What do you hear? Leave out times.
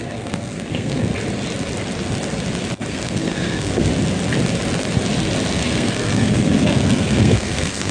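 Steady hiss of a lecture hall's room noise picked up through the PA and recording microphone, growing a little louder over the stretch, with no speech.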